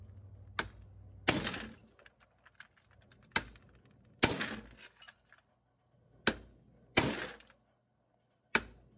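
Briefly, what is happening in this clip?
Hammer blows on a steel rod used as a punch, driving a U-joint cap out of a Polaris RZR 800 driveshaft yoke held in a vise.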